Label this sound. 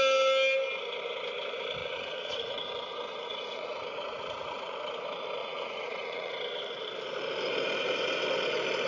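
RC dump truck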